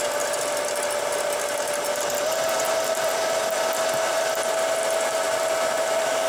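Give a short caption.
A low hum.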